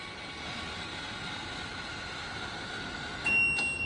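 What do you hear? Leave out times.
Promeba PB-440 ambulance stretcher platform's carriage sliding along its stainless-steel rails: a sharp click.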